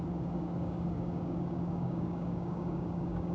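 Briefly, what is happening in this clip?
Steady cabin noise inside a Boeing 737-700 in flight: the drone of its CFM56 engines and the rush of air, with a strong constant hum under it.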